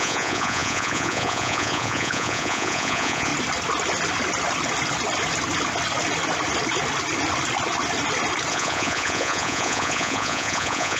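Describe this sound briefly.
Shallow stream running and trickling steadily over its muddy bed.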